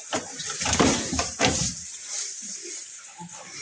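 Goats pulling hay from a feeder and chewing it: irregular rustling and crackling of dry hay, with a few short crunches.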